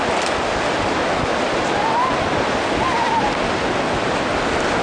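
Surf washing over a rocky shore: a steady, even rush of sea noise.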